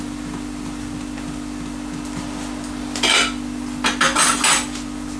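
Kitchenware clinking and knocking as it is handled on a counter: one sharp clink about three seconds in, then a quick cluster of clinks and knocks a second later, over a steady low hum.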